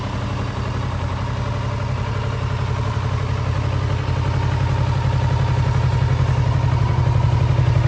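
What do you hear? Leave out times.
Kawasaki Ninja 650L's parallel-twin engine idling steadily.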